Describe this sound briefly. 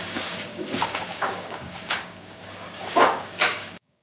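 Small dogs eating treats from a hand: wet licking, smacking and chewing.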